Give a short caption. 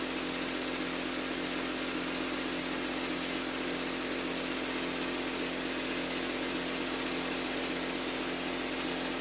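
Drywall texture hopper gun spraying orange peel texture: a steady hiss of compressed air and mud, with a steady machine hum underneath.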